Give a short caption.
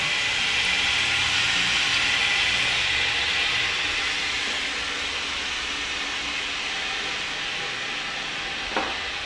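A Korky fill valve in a 1960s American Standard Glenwall toilet tank hissing steadily as water refills the tank after a flush.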